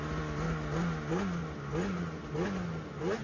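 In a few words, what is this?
snowmobile engine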